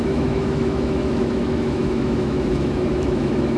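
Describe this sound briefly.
Steady engine and road rumble heard inside the cabin of a moving van, with a constant low hum over it.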